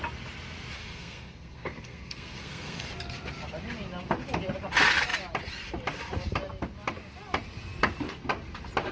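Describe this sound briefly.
Hammer strikes and wooden knocks as workers strip timber formwork from a poured concrete wall: many sharp, irregular blows.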